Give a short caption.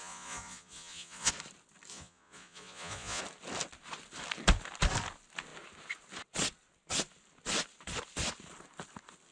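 Tarp rustling and crinkling as it is pulled and wrapped around the log rails of a bushcraft cot.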